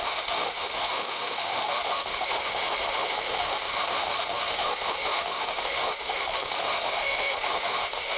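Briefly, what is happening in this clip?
Electric hand mixer whisking softened cream cheese and melted chocolate in a stainless steel bowl.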